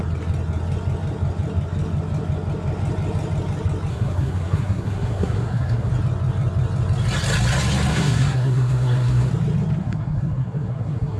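1955 Chevrolet panel truck's engine running loud through open headers, a steady deep rumble heard from inside the bare-metal cab. A burst of hiss comes in about seven seconds in and again near the end.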